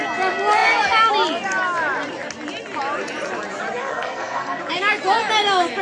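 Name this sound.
people talking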